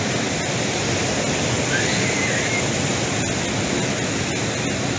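Steady rush of water: ocean surf washing along the shore, with water trickling out of a tide pool down over seaweed-covered rock.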